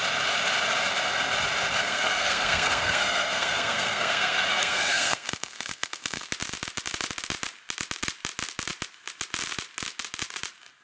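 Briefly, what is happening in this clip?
TNT "Always" ground fountain firework spraying sparks with a steady loud hiss.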